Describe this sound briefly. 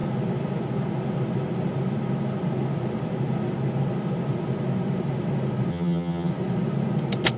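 Car heater blower fan running steadily, heard from inside the cabin: an even, low hum.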